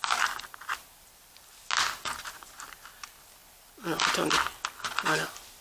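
Wooden beads and thread handled while threading beads onto a needle: a sharp click about one and a half seconds in, with scattered softer ticks and rustles around it. A woman's voice murmurs briefly near the end.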